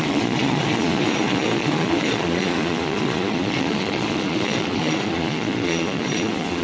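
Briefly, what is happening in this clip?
Electric commuter train running through the station platform: a steady rolling rumble of wheels on rail that slowly fades.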